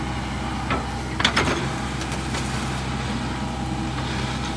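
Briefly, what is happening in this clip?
Komatsu PC78US excavator's diesel engine running steadily under hydraulic load while the bucket digs a trench in clay soil, with scattered knocks of the bucket and steel.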